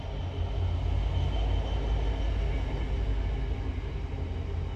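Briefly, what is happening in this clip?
Diesel locomotive hauling a long freight train of wagons past.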